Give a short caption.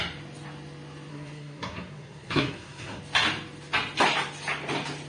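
Hands scooping and shaping mashed cassava in a plastic bowl.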